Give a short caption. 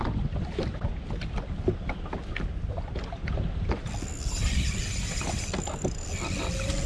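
Wind buffeting the microphone and water lapping against a bass boat's hull, with scattered small clicks and rattles.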